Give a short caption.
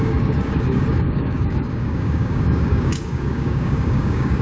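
Freight train of fuel tank wagons rolling past behind a diesel locomotive: a steady, loud rumble of wheels on the rails, broken by about six sharp clanks at irregular moments.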